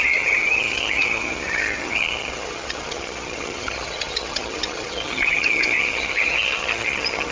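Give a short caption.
Wild songbirds singing short, warbling phrases again and again over a steady outdoor background hiss.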